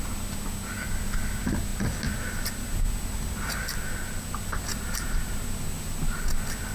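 Scissors snipping through craft material: a string of light clicks and short snips, roughly one a second.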